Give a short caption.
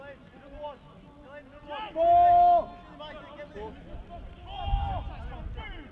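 Rugby league players shouting calls to each other across the pitch.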